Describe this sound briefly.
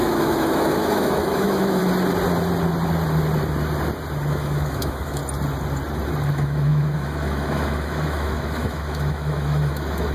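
Motorboat engine running under way, with wind buffeting the microphone and water rushing past the hull.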